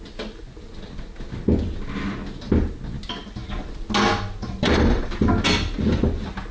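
A heavy 50-pound mirror being lifted onto wall hooks, its frame bumping and knocking against the wall in a series of irregular knocks. The loudest knock comes a little past halfway.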